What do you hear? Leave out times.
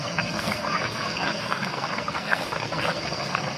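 Thick gravy boiling hard in an aluminium kadai over a wood fire: a steady bubbling with many small pops.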